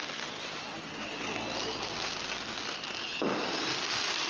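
Fireworks going off close by: a dense run of crackling pops and bangs that grows louder and thicker about three and a half seconds in.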